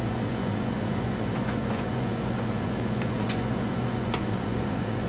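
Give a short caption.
Steady machine hum of room equipment throughout.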